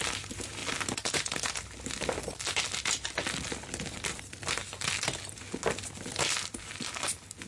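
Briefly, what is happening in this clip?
Blocks of crunchy gym chalk being crushed one after another: a dense, unbroken run of crunches and crackles.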